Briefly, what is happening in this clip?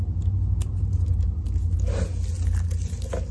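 Hands squeezing and stirring a heap of dry green and white bar-soap shavings, the flakes crunching and crackling in many small crisp clicks, over a low steady rumble.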